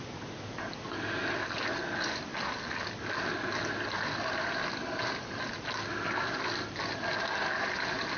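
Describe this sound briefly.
Thick macaroni and cheese being stirred in a stainless steel pot, with soft, irregular scraping and squishing from the utensil working through the sauce and against the pot. It goes on without a break.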